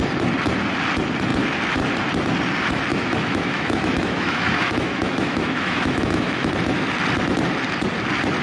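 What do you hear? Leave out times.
Aerial fireworks going off in a continuous barrage: dense, rapid bangs and crackling bursts without a pause.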